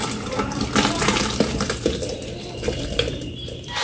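Cooked potatoes and carrots in broth being poured from a pot into a plastic blender jar: liquid splashing in, with a few soft plops as pieces drop.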